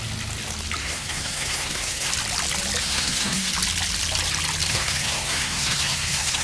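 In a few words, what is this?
trickling water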